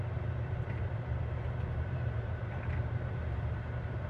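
A steady low hum under a faint, even hiss of garlic butter sauce cooking in a pan as it is stirred.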